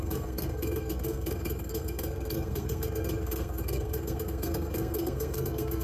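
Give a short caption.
Mercury 25 hp outboard motor idling steadily at a fast, even pulse. It is running at its normal idle on a hot engine, with the prime/enrichment knob turned back anti-clockwise.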